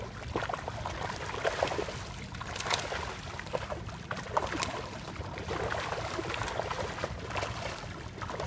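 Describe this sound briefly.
Trout splashing at the water's surface as they feed on floating trout chow pellets: a continuous run of small, irregular splashes.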